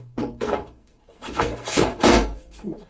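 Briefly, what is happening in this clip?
Cast drill press head (JIB DP15VL) being fitted onto its steel column: metal knocks and scraping.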